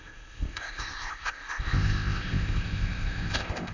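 2015 Ducati Multistrada's L-twin engine running at low speed, then pulling harder about two seconds in as the motorcycle moves off from a stop, with a few light clicks just before.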